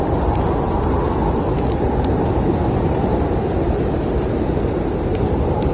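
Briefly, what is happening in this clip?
Steady low wind of a snowstorm, with a wood fire crackling over it in scattered sharp pops.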